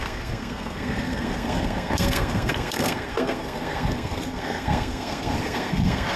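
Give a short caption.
Mountain bike riding a dirt trail.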